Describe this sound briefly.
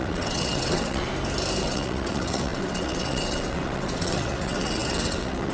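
Manual chain hoist hauling a heavy steel injection mould.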